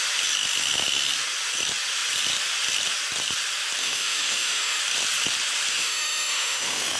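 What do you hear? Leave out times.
Angle grinder with an abrasive disc grinding the broken tip of a twist drill bit clamped in a sharpening jig, regrinding its point to about 118–120 degrees: a steady high whine over a gritty grinding hiss.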